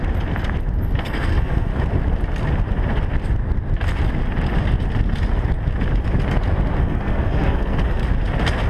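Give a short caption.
Mountain bike descending a dirt trail at speed: wind buffeting the helmet-mounted microphone over tyres rolling on dirt and gravel, with knocks and rattles from the bike.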